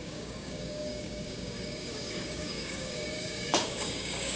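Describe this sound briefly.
Small FPV drone's motors buzzing, the pitch wavering as it flies, over a steady hiss.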